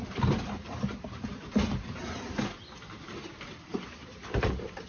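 A string of knocks and thumps from handling gear, the loudest about two seconds in, as a two-burner camp fuel stove is worked out of a packed cargo area.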